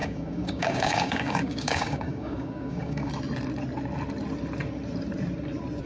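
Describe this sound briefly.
Bubble-tea counter work over a steady low equipment hum: a sharp knock.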